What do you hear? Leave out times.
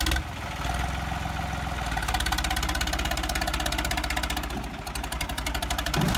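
Diesel engines of two tractors, a New Holland 3630 and a Sonalika 750, running hard under heavy pulling load in a tug-of-war.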